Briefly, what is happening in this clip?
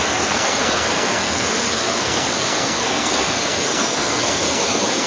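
A shallow rocky creek running over stones, a steady, even rush of water.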